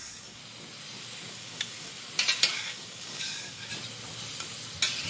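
Steak chunks sizzling on a Blackstone flat-top griddle as a metal spatula scrapes them across the steel top. There are a few sharper scrapes about two seconds in and again near the end.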